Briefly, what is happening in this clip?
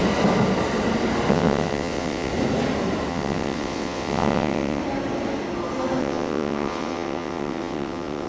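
JR West 683 series 4000-subseries limited express electric train pulling away from the platform.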